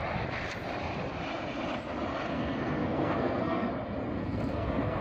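Jet engines of a formation of military display jets flying past low, a loud steady rushing roar.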